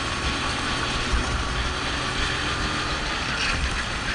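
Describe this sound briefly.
Go-kart engine running at racing speed, its pitch rising and falling as the kart accelerates and slows through the corners, with a few sharp thumps along the way.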